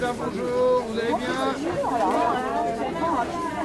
L'Aigle, France - Marché de l'Aigle 3
Ambiance au marché de l'Aigle, Zoom H6 et micros Neumann